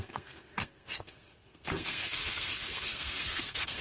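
A hand rubbing across collaged paper, a steady dry scrubbing that starts about two seconds in, after a few light taps.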